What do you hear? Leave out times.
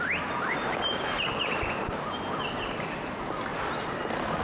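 Forest birds calling over a steady background hiss: a few short whistled notes early on.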